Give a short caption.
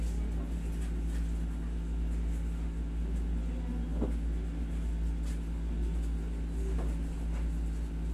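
Steady low hum of a window-type room air conditioner, with faint scattered clicks.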